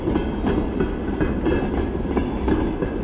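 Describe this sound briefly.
Railway tank cars of a long freight train rolling past at steady speed, their wheels clattering continuously over the rail joints.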